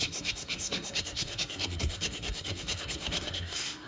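A coin scratching the coating off a Power 10s scratch-off lottery ticket in quick, repeated strokes, several a second.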